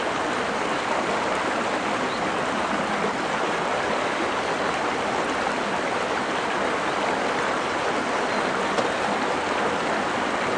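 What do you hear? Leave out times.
Steady rushing of a river flowing over rocks, an even noise that does not change.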